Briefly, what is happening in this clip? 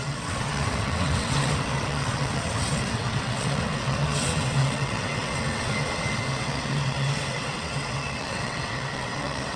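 Double-stack intermodal container cars of a long freight train rolling past on the rails, a steady rumble of steel wheels on track.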